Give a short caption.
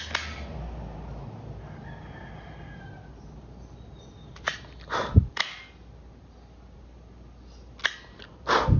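A lighter being struck over and over to burn the cut rope ends.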